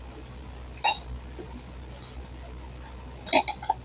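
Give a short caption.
Dry chunks of edible clay clinking and rattling as fingers stir through them, heard as short rattles separated by silent gaps. The headset microphone's failure garbles them into gurgling, burp-like noises.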